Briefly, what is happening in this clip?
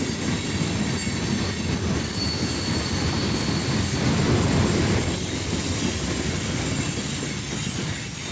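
Loaded limestone hopper cars rolling past, their steel wheels rumbling and clicking over the rails.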